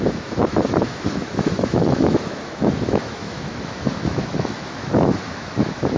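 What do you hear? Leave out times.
Wind buffeting the microphone in irregular gusts over a steady wash of surf.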